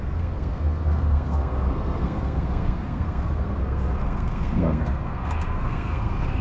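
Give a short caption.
Heavy truck's diesel engine heard from inside the cab, running with a steady deep rumble as the truck creeps along at low speed while parking.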